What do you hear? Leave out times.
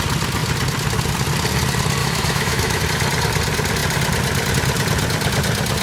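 The engine of a vintage two-wheeled walking tractor running steadily as it pulls a plough, with a low, rapid, even beat.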